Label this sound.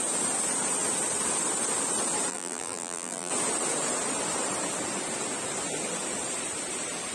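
river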